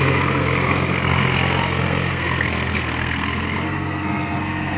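Sonalika Tiger 50 HP diesel tractor engine running steadily under load while driving a rotavator through the soil.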